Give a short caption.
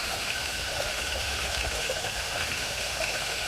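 Small pond fountain jet splashing steadily back onto the water surface, a continuous trickling splash.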